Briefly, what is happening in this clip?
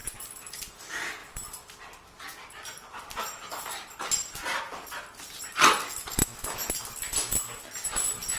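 Two dogs, a black-and-tan Shiba Inu and a tan dog, play-wrestling on a tile floor: scuffling with many quick clicks and taps of claws on tile, mixed with the dogs' short vocal noises.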